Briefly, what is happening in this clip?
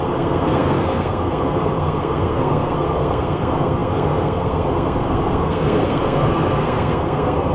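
Steady cockpit noise of a Cessna Citation Encore jet on final approach with its landing gear down: airflow and the hum of its Pratt & Whitney PW535 turbofans.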